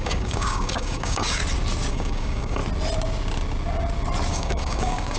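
Paper CD booklet being unfolded and handled: rustling and crackling of the pages with scattered crisp clicks, the sharpest about one and a half seconds in.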